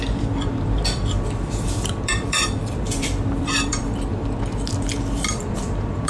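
Fork and spoon clinking and scraping against a ceramic plate of rice, in scattered sharp clicks, the loudest a pair just before two and a half seconds in.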